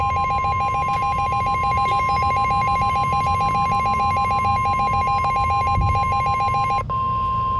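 Midland NOAA Weather Radio sounding its severe thunderstorm warning alert: a rapid pulsing beep over a steady high warning tone. The beeping cuts off about seven seconds in while the steady tone carries on.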